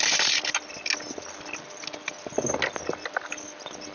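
Scattered clicks, clinks and rustling of small household items being handled and set down, over a faint steady hum.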